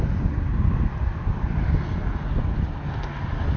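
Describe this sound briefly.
Steady wind buffeting the microphone of a camera worn by a cyclist riding at speed, heard mostly as a low rumble.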